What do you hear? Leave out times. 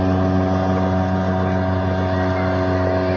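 Small motorboat's engine running at a steady pitch, a constant drone as the boat travels along the river.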